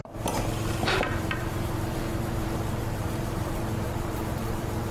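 Steel spoon knocking and scraping against a stainless-steel steamer pot while steamed momos are lifted out: a few sharp clinks in the first second and a half, the loudest about a second in, then a steady hiss and hum.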